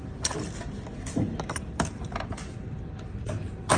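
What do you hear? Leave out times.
Irregular sharp clicks, knocks and clatter of hard objects being handled on a repair workbench.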